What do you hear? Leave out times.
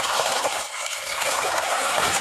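A shallow moorland stream trickling over stones.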